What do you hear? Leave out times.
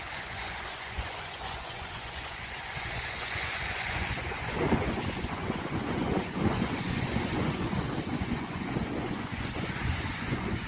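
Sea surf washing steadily.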